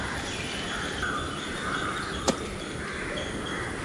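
Outdoor ambience: a steady background hiss with faint bird calls, and one sharp click about halfway through.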